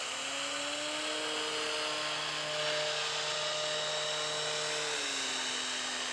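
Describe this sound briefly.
Radio-controlled model airplane's motor and propeller whining in flight, the high pitch slowly rising and falling as the plane passes and circles.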